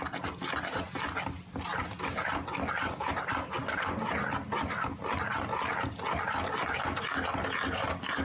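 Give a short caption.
A spoon stirring and scraping thick spinach puree and masala around a pan: a continuous rasping scrape.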